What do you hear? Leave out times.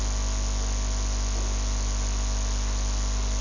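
Steady electrical mains hum and buzz with a layer of hiss, unchanging throughout.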